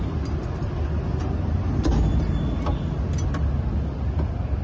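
Cleaver chopping roast meat on a thick wooden chopping block: a few scattered sharp knocks, the loudest about two seconds in, over a steady low rumble of street traffic.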